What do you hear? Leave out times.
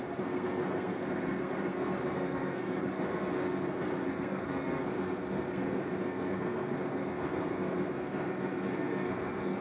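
Marine diesel engine running steadily: a constant hum with several fixed pitches that holds level throughout.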